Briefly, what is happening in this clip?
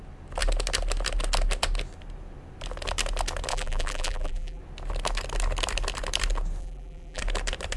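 Fast typing on a Norbatouch keyboard's lubed Topre electrocapacitive switches, fitted with Deskeys silencing rings and MT3 keycaps: seven quick bursts of rapid keystrokes with short pauses between them. The builder still hears a high-pitched noise on the upstroke and puts it down to either overlube or the 45 g domes.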